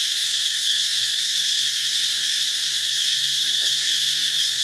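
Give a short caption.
Insect chorus: a steady, unbroken high-pitched buzz.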